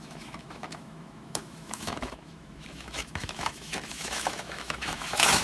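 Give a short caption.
Cardboard box and paper packaging being pulled open and handled: irregular rustling, tearing and crinkling, with a few sharp clicks and knocks.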